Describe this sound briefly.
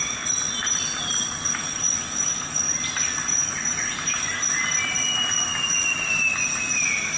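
Crickets trilling steadily at a high pitch.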